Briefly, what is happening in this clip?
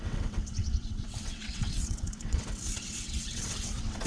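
A bass being played close to the boat, over a low rumble and a steady low hum.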